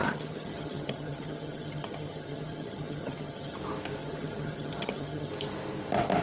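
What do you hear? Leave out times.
A utensil knocking and tapping against the pot of soap batter while the fragrance is mixed in.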